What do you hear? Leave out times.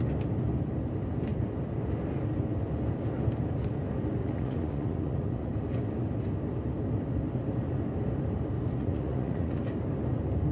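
Truck cruising along an open road: a steady low rumble of engine and tyre noise heard from inside the cab.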